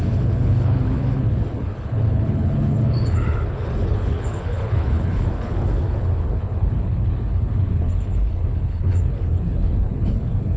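Engine and road noise of an open-sided tour bus, heard from a seat on board as it drives along: a steady low rumble.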